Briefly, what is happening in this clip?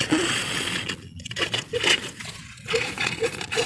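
Small die-cast toy car pushed by hand over dry, gritty dirt, its wheels and body crunching and scraping on the soil in several short spells with pauses between.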